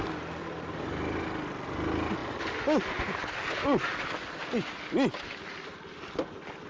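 Small motorcycle engines running at low speed, then five short, loud shouted calls, each rising and falling quickly in pitch.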